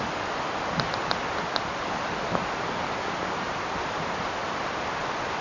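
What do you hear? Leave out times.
Steady hiss picked up by a microphone lowered down a borehole.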